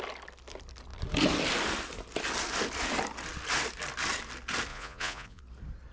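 A plastic bag of ice crinkling and rustling as it is handled and pressed down into a plastic ice chest, the ice shifting inside the bag; the handling sounds die away about five and a half seconds in.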